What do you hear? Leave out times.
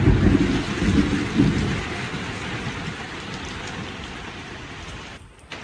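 Heavy rain falling steadily with a continuous hiss.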